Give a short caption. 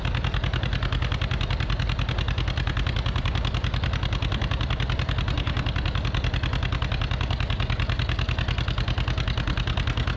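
Engine idling steadily and loudly, holding an even speed with no revving.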